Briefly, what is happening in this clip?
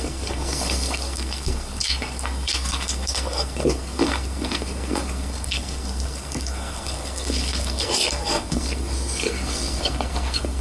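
Close-miked mukbang eating sounds: biting into and chewing a sauced fried chicken drumstick and fried rice, with many short wet clicks and smacks. A steady low hum runs underneath.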